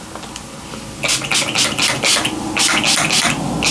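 Pump-action setting spray bottle (e.l.f. Makeup Mist & Set) misting the face in a quick run of short sprays, about ten of them, starting about a second in.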